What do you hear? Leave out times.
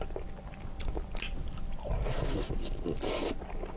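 Close-miked eating of braised ox knee held on the bone: biting and chewing with many wet clicks and smacks.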